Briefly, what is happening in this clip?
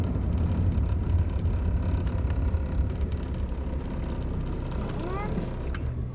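1965 Ford Mustang convertible on the move with the top down, heard from the cabin.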